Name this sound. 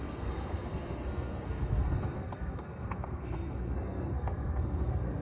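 outdoor ambience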